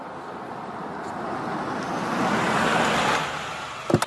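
A car, a limousine, driving up and stopping: a steady engine and road noise that grows louder to a peak about three seconds in, then drops away as it comes to rest.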